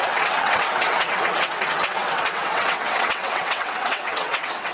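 Football crowd applauding a goal: a dense, steady mass of many hand claps.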